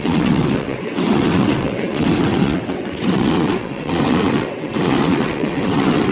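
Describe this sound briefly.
Freight cars of a manifest train, mostly tank cars, rolling past.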